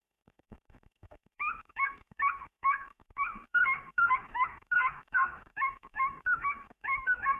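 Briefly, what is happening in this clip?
Hunting hound baying on a hare's trail.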